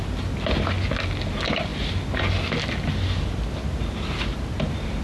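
Hands kneading soft dough in a plastic bowl: irregular squishing and slapping, with the bowl knocking against the counter a few times.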